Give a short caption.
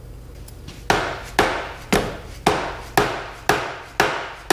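A mallet striking the spindle end of an old milling machine during reassembly: one blow.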